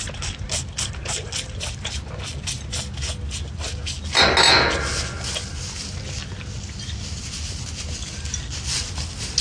Soundscapes > Nature
Baby lambs nursing 04/21/2023
Baby lamb nursing
baby-lamb, countryside, farm, field-recordings, nursing